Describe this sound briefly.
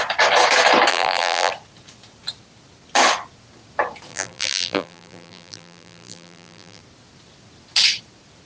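African grey parrot rummaging through a plastic tray of toy money: toy paper bills rustle in a few longer bursts, with sharp clicks and taps scattered in between.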